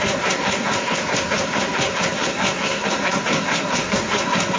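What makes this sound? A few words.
spot welding machine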